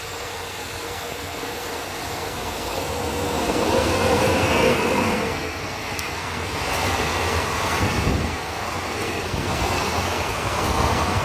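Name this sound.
train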